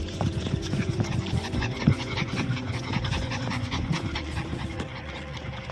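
A dog panting on a walk, with footsteps on dry dirt and grass.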